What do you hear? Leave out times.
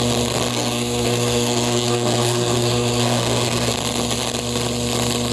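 High-voltage electric arc from a metal needle electrode burning into a pumpkin's flesh: a steady, loud electrical buzz with a hiss over it.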